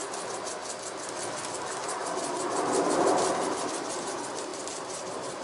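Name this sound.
hands rubbing chicken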